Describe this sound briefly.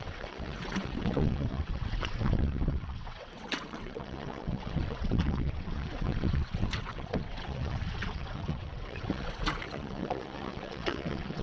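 Water splashing and lapping around a kayak as it is paddled, with many small sharp clicks and drips. Wind rumbles unevenly on the microphone.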